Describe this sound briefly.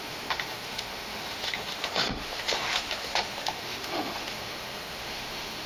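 Novritsch SSG24 spring-powered airsoft sniper rifle shooting.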